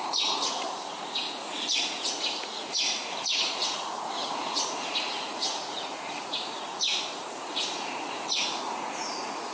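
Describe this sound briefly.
Eurasian tree sparrows chirping: many short, high chirps, some single and some in quick clusters, over a faint steady background rumble.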